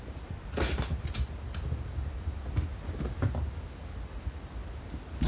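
Irregular soft taps and light knocks of kittens scampering on tatami mats, with two sharper knocks about half a second in and near the end.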